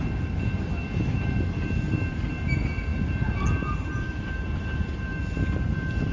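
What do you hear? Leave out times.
Heritage passenger train coaches rolling across a street level crossing: a steady low rumble with a few faint steady high tones above it.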